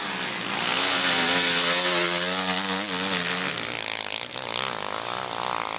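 Enduro motorcycles revving hard through a sandy special test. The first bike passes loudest about one and a half seconds in and fades, and another, quieter bike follows in the second half.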